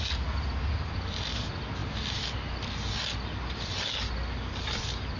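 A metal jointing tool scraping along partly set mortar joints between bricks in short, irregular strokes, about one a second, over a steady low rumble.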